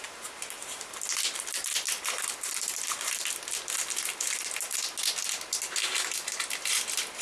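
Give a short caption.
Wrapper of a small roll of candy tablets crinkling as it is picked open by hand.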